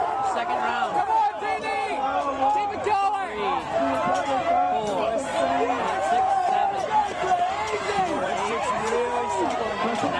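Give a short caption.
Spectators shouting and cheering, many voices overlapping.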